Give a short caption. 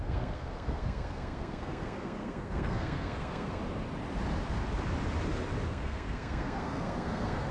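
Surf breaking and washing over a rocky lava shoreline, with wind buffeting the microphone in a low rumble.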